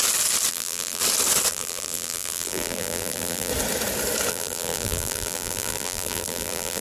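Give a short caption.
Leafy greens sizzling in a hot nonstick pan on a gas grill.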